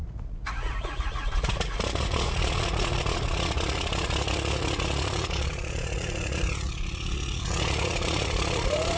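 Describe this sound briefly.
Cummins inline-six diesel in a Ram pickup cold-starting in freezing weather after preheat.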